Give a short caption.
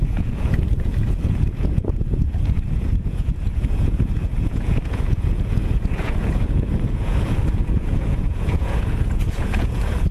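Wind buffeting a GoPro's microphone during a fast mountain-bike descent, a steady heavy rumble. Mixed in is the irregular clatter of tyres and bike over loose gravel and stones.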